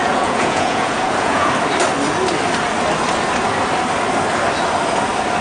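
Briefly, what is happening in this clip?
Busy restaurant kitchen noise: a steady roar with indistinct background voices and a few faint knocks.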